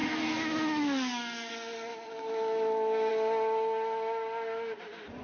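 Open-cockpit racing sports prototype's engine at high revs as it comes past. Its pitch falls about a second in, then holds a steady high note until the sound cuts off suddenly near the end.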